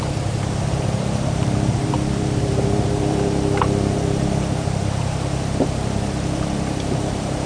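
Boat engine running at a steady low hum, swelling slightly in the middle, with two faint short squeaks about four and six seconds in.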